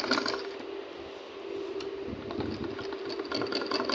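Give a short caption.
Domestic sewing machine stitching through cotton fabric in a fast, even run of stitches.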